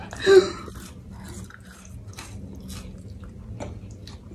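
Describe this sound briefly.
Close-up chewing of French fries: soft, irregular crunches and mouth clicks.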